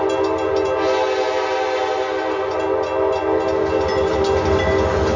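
A loud train whistle blast: one steady chord of several notes held for about six seconds, cutting off shortly before the end, over train rumble and rattling that grows in the second half.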